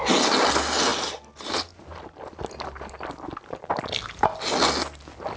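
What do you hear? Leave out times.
Close-miked eating.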